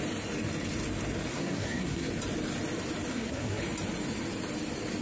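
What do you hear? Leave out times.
Gas stove burner running with a steady hiss and low rush under brinjals and green chillies roasting on a wire mesh over the open flame, with a few faint ticks.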